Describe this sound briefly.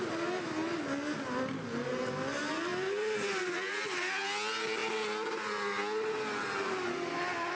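Car engine held at high revs, with tyres squealing during drifting. The pitch wavers and glides up and down, with a few abrupt changes along the way.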